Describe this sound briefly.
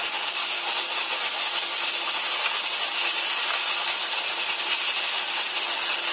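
Semi-automatic capsule filling machine running steadily, a continuous high rattling, rubbing noise, with a couple of light knocks as the capsule rings and tools are handled.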